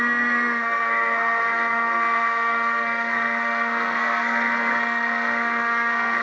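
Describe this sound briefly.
Radio-controlled model plane's motor and propeller running at full throttle in flight, a steady high whine.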